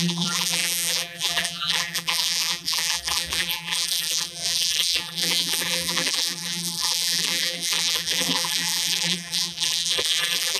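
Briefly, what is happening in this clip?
A square of coloured paper being folded and creased by hand into an origami salt cellar: irregular rustling and crinkling, with many short sharp crackles as the folds are pressed flat.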